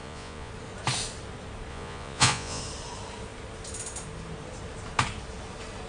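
Three separate keystrokes on a computer keyboard, sharp clicks a second or more apart, the second the loudest, over a faint steady hum.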